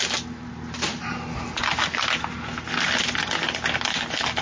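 Plastic parts bag crinkling in the hands and being cut open with scissors: a run of small crackles, sparse at first and busier from about two seconds in.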